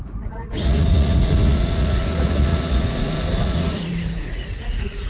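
Makita battery-powered line trimmer (whipper snipper) running with a steady electric-motor whine. It dips briefly near the start, fades about four seconds in, and picks up again near the end.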